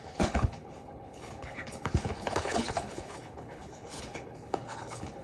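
A cardboard phone box being handled: one sharp tap about half a second in, then light scraping and small taps as it is turned over and its sealing tape is picked at.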